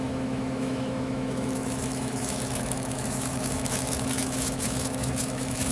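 Fabric cat tunnel rustling and crinkling from about one and a half seconds in, over a steady low hum.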